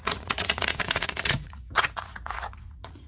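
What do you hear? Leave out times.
A tarot deck handled and shuffled by hand: scattered papery card taps and slides.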